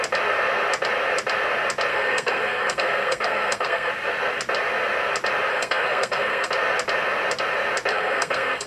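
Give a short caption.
TTI TCB-660 CB radio's speaker giving steady receiver hiss on quiet channels while it is stepped through the UK FM channels by hand.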